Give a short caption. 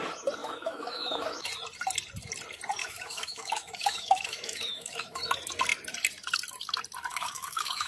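A soaked spray mix being strained through a plastic mesh strainer into a plastic bucket: a stick scrapes and stirs in the mesh with small clicks, and the liquid drips and trickles into the bucket. Birds chirp faintly in the background.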